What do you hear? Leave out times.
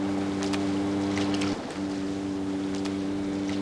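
Ship's horn sounding low, long blasts: two back to back.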